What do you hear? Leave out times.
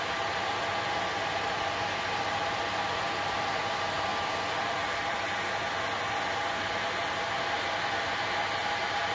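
Hand-held hot-air blower running steadily, a constant motor whine over rushing air. It is being used to heat-test a combined CO and heat fire detector until it goes into alarm.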